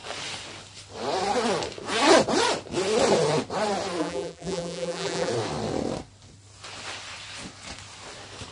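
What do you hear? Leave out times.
The long front zip of a shiny nylon down coat being done up: a few small clicks and rustles as the ends are fitted together at the hem.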